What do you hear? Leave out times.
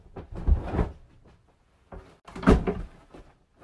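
A few knocks and thumps.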